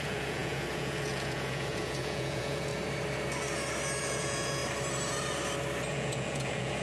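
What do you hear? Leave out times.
Heavy diesel machinery running steadily with a constant low engine hum.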